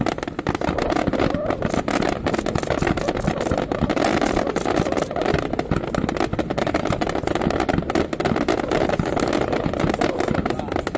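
Fireworks display: a dense barrage of aerial shells and crackling effects bursting in rapid, overlapping succession, with no pause between the bangs.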